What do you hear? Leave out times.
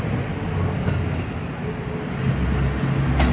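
Level-crossing warning bell ringing steadily as a diesel railcar approaches. The train's engine and wheel noise swell from faint to loud.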